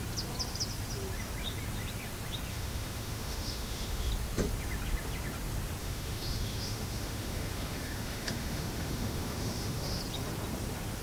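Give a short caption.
Small birds chirping now and then in short high calls over a steady low background hiss of an ambient nature track.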